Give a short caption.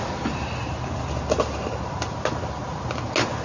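Light clicks and taps of a wax pick-up pencil and small gems against a plastic gem tray.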